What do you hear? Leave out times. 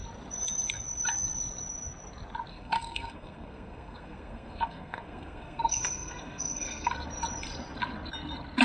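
Riding sounds picked up by an action camera on a bicycle mount: a low rumble with scattered clicks and knocks from the bike and mount.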